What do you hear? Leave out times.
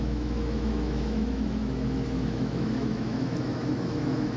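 2008 Cummins ISB 6.7L inline-six turbo diesel idling steadily with an even low rumble.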